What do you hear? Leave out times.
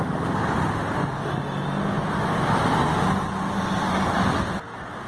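Street traffic: car engines passing, their pitch rising and falling as they speed up and slow down.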